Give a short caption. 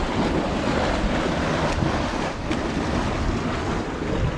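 Steady rushing noise of steam venting from the fumaroles and boiling pools of a volcanic field, with wind buffeting the microphone.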